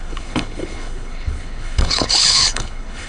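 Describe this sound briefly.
A small plastic battery connector being handled and plugged into the board. Faint clicks.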